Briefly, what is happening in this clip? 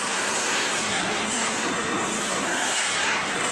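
Ice hockey game in play in an indoor rink: a loud, steady wash of noise from skates on the ice, with a few knocks from sticks and puck.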